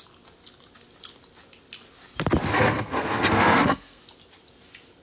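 A person chewing a mouthful of food, with small soft mouth clicks. About two and a half seconds in, a louder rough noise lasts for about a second and a half.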